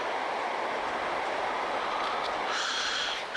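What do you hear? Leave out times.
Steady rushing roar of wind and road noise from a Yamaha MT-09 motorcycle on the move.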